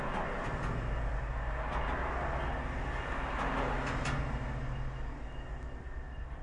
Indooroopilly Bridge, Brisbane (Walter Taylor)